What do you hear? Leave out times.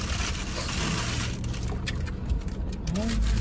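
Steady low rumble and hiss of a car's interior, with low voices and brief murmurs over it.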